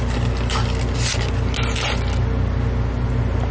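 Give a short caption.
Steady low hum of a car idling, heard inside the cabin.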